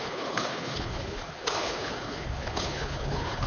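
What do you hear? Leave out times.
Badminton rally.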